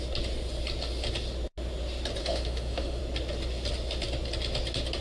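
Computer keyboard typing: irregular runs of key clicks.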